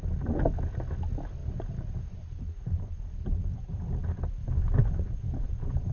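Underwater sound picked up through a GoPro's sealed waterproof housing submerged in canal water: a muffled low rumble with scattered clicks and knocks, one sharper knock about five seconds in.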